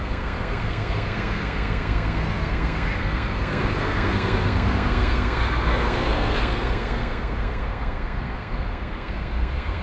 Gengsheng Rd., Taitung City - At the roadside
Traffic Sound, Tourists, Binaural recordings, Zoom H4n+ Soundman OKM II ( SoundMap2014016 -1)
16 January 2014, ~10:00